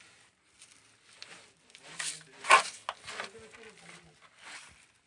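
Irregular rustling and scraping noises, loudest about two and a half seconds in, with a low voice faintly in the background.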